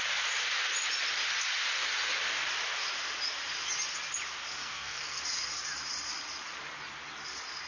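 Gentle ocean waves washing onto a sandy shore: a soft, even hiss that fades lower from about a third of the way in. A few faint high chirps come around the middle.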